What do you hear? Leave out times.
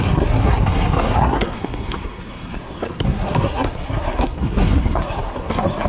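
Mondraker Foxy enduro mountain bike descending rocky singletrack. Its tyres crunch over dirt and pine needles while the bike rattles and knocks over rocks and roots, with wind rumbling on the camera microphone.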